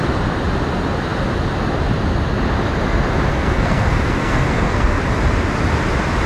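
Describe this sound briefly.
Steady rush of sea surf breaking on the shore, with wind buffeting the microphone.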